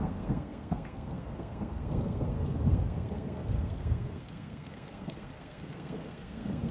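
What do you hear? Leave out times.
Steady hiss like heavy rain.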